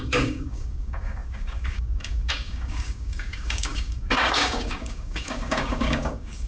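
Handling noise from a wiring harness in plastic loom being pushed into place against sheet metal: rustling with scattered clicks and knocks, the loudest about four seconds in, over a steady low hum.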